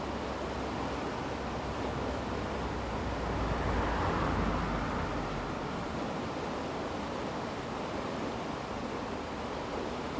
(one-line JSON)
{"title": "Woodmill, Southampton, UK - 014 Weir", "date": "2017-01-14 20:49:00", "latitude": "50.94", "longitude": "-1.38", "altitude": "10", "timezone": "GMT+1"}